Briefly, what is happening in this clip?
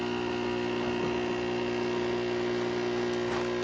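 Jura A1 espresso machine's pump buzzing steadily as it flushes water through its lines on first setup.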